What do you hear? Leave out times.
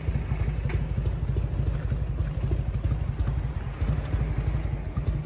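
Harley-Davidson FLHTCU Electra Glide Ultra Classic's 1340 cc Evolution V-twin idling steadily through an aftermarket muffler, a loud, even low pulse.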